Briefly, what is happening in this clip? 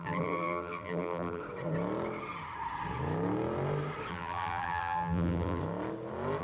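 Mopar muscle cars doing donuts.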